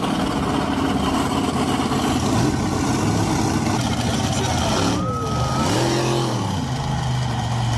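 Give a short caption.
Monster truck engines run hard under a steady drone.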